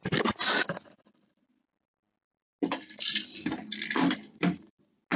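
Handling noise close to the microphone: sharp clicks and knocks, then scraping and rattling as a hand covers the camera and small plastic toy animals are moved around on a whiteboard ledge. The sound stops for about two seconds after the first clicks, and two short knocks come near the end.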